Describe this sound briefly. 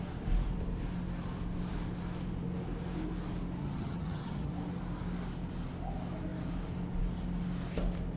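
Whiteboard duster wiping marker off a whiteboard in quick repeated back-and-forth strokes, over a steady low hum.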